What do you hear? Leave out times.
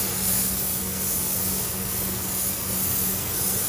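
Compressed-air paint spray gun hissing steadily as it lays a coat of paint.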